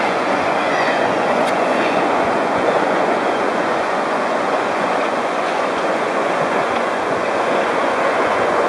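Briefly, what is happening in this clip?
Sea swell surging and washing against a rocky cliff base.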